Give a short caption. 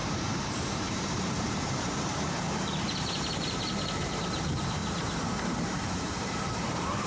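Mark VII ChoiceWash XT in-bay automatic car wash running over a pickup: a steady noise of spraying water and spinning brushes.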